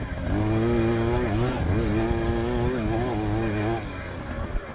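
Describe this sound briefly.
KTM 50 two-stroke motocross bike engine revving hard under throttle, its pitch climbing and falling again and again.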